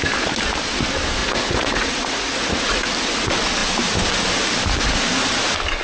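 Footsteps of Workman Azim mid-cut trek shoes on a rocky, gravelly mountain trail: irregular scuffs and clicks of the soles on stone, about two a second.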